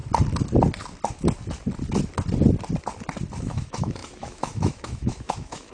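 A donkey's hooves clip-clopping on a paved road at a steady gait, about three hoofbeats a second.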